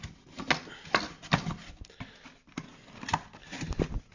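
Cardboard parts boxes being handled: a string of irregular taps, knocks and rustles as the flaps are pushed and the boxes moved.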